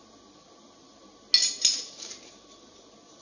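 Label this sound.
carving chisels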